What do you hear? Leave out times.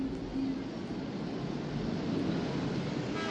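A car engine and tyres approaching and getting louder as a police patrol car drives up close, with the general noise of street traffic.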